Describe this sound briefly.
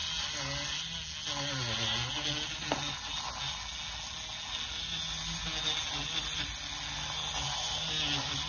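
IKEA handheld battery-powered milk frother running steadily, its spiral whisk spinning in a small amount of milk in a glass: a steady whir with a hiss as the milk froths.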